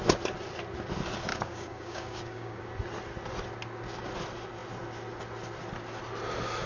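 Fabric of a cloth laser fire enclosure rustling as it is handled, with scattered light clicks, over a faint steady hum.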